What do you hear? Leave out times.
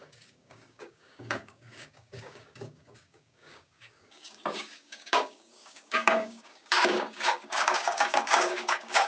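Plastic pipe parts and plywood pieces being handled and fitted together: repeated knocks, clicks and scraping.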